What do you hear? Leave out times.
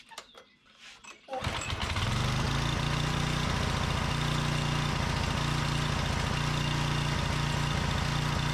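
A few handling clicks.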